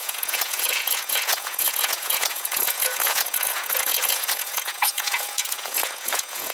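Hand-held steel blade scraping and paring wood from a drilled-out recess in a board: a dense run of small scratchy scrapes and clicks.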